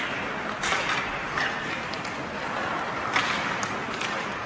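Ice hockey play: skate blades scraping the ice with a steady hiss, broken by sharp clacks of sticks on the puck, the loudest near the end.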